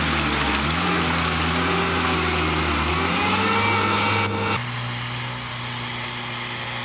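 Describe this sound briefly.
Mudd-Ox tracked amphibious vehicle's engine running under load.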